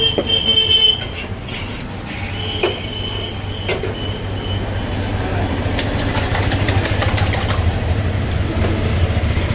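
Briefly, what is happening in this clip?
Eggs frying on a flat iron griddle over a gas burner, under a steady low hum, with a metal spatula clicking and scraping on the griddle a few times.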